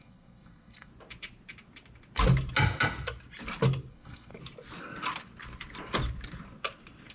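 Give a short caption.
Hand tools clicking and clattering against the Quadrajet four-barrel carburetor as it is being taken apart.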